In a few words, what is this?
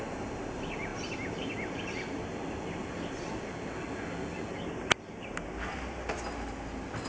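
birds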